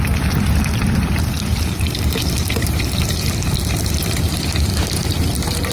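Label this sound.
frying pan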